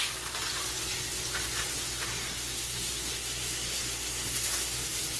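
Seasoned chicken tenders sizzling steadily as they pan-sear in oil in a frying pan, over a low steady hum.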